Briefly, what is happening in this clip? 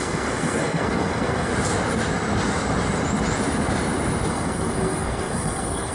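NJ Transit electric push-pull commuter train passing at speed: the rumble and rush of the coaches build up.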